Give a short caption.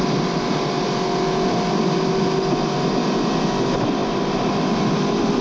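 Aprilia Tuono V4 1100 Factory's V4 engine with an Akrapovic exhaust, running under way at fairly steady revs, its pitch rising and falling gently, with wind noise.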